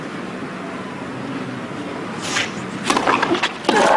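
A quiet stadium hush, then a tennis serve: the racket strikes the ball sharply about three seconds in, and a second sharp hit follows just before the end as the ball is returned.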